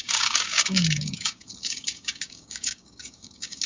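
Thin plastic candy wrapper being torn open and crinkled by hand to unwrap a soft lemon candy, a dense crackly rustle loudest in the first second or so. A short falling hum from a person about a second in.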